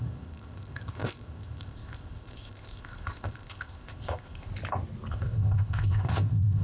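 Close-up mouth sounds of eating a chicken wing: chewing with scattered wet clicks and lip smacks as the meat is bitten and pulled off the bone. A low hum swells near the end.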